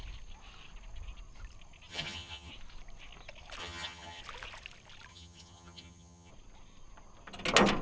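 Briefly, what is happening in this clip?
A hooked giant snakehead thrashing and splashing at the surface while it is hauled in beside a wooden boat.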